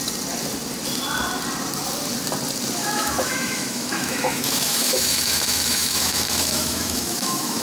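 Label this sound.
grilling meat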